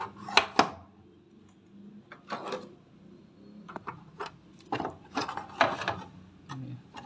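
Irregular clicks, knocks and rustles of hands handling plastic parts and wiring inside a washing machine's plastic cabinet, the sharpest knocks about half a second in.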